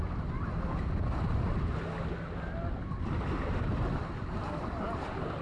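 Wind buffeting the microphone, gusting strongest about a second in and again about three and a half seconds in, over small waves lapping on a sandy shore. Beachgoers' voices are faint in the background.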